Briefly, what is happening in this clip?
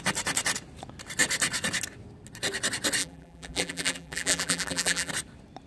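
150-grit sandpaper rubbed by hand on a scooter's painted frame tube, in quick back-and-forth strokes in several spells with short pauses. It is scuffing off the edges of chipped paint so the touch-up enamel will stick.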